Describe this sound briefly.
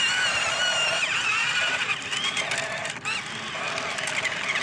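Toy CAT excavator's small electric gear motors whining as the boom, arm and bucket move, the pitch sliding up and down. It stops and starts again with brief breaks several times.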